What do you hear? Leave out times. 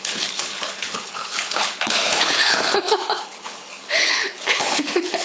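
A German Shepherd playing with a cardboard tube treat toy: many irregular knocks, scrapes and rattles as the dog noses, paws and bites the tube across the floor, with louder stretches of activity at times.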